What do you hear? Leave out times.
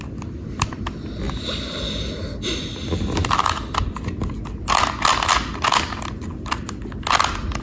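A plastic Rubik's Cube being turned by hand: irregular clacks as its layers twist, coming in quick clusters with short pauses between.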